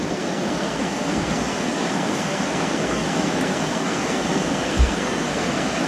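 Small mountain stream running over stones, a steady rushing, with a brief low thump about four and a half seconds in.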